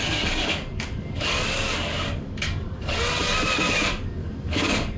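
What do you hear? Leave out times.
Power drill driving screws into wooden planks in a series of short bursts, its motor speeding up and slowing down with each one.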